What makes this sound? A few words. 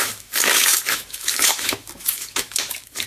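slime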